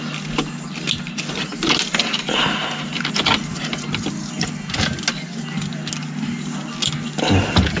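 Plastic plugs of a car-radio wiring harness being handled and pushed together, with scattered clicks and light rattles of connectors and wires, over a faint steady hum.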